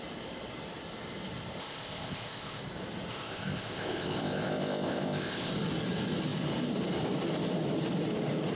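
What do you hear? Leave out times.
Steady hiss of steam from a standing steam locomotive, an LNER A1 Pacific.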